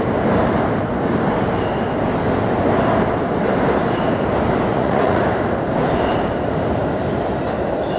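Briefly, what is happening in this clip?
Amtrak AEM-7 electric locomotive and its coaches passing close by: the locomotive's electric whine.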